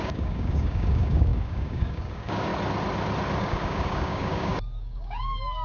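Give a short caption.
A fire engine's engine running close by with wind noise on the microphone.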